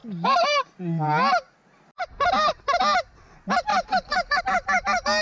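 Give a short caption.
Hand-blown goose call: three drawn-out moans breaking upward into honks.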